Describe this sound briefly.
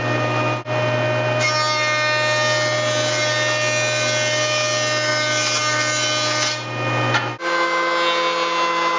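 Powermatic jointer running as a pine 2x4 is pushed across its cutterhead.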